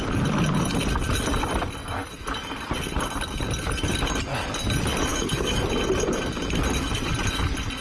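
Specialized Turbo Levo electric mountain bike riding downhill over rough, rocky trail: a continuous clatter of tyres over rocks and roots, with the bike's chain and frame rattling in dense, irregular knocks.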